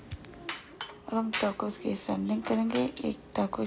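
Stainless metal tongs clinking against a ceramic serving bowl and plates several times in the first second, followed by a woman's voice talking.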